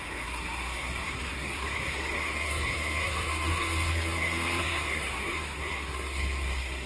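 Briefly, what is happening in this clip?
Go-kart engine running at racing speed, heard from a camera mounted on the kart, with a steady rush of air and track noise.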